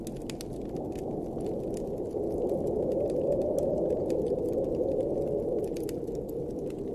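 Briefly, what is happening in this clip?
Wood fire crackling in a fireplace.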